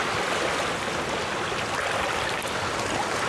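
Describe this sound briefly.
Small waves lapping and washing in shallow water around a wading angler's legs: a steady wash with scattered small splashes.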